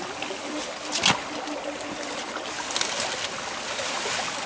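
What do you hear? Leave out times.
Steady trickle of a shallow rocky stream.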